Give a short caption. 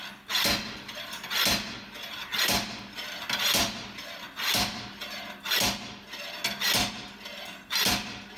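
Slide hammer bolted to a car's rear wheel hub.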